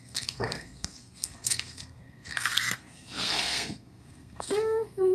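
Plastic wrapping crinkling and tearing as it is pulled off a bread roll by hand: a run of small crackles, then two longer rustling tears about two and a half and three and a half seconds in. A voice hums "mm-hmm" near the end.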